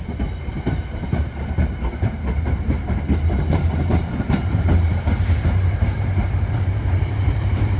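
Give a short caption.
NJ Transit single-level passenger coaches rolling past at close range, wheels rumbling and clicking over the rail joints.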